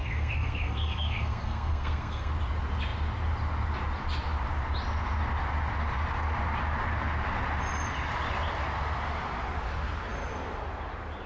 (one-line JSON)
{"title": "Green Lane, La Canada, CA - Midmorning Suburban Sounds", "date": "2018-06-20 10:30:00", "description": "Midmorning Birdsong, including a Spotted Towhee, and construction sounds in a suburban development on a south slope of the San Gabriel Mountains in California.\nSchoeps MK2 omni capsules splayed out 90 degrees into Nagra Seven.", "latitude": "34.22", "longitude": "-118.20", "altitude": "485", "timezone": "America/Los_Angeles"}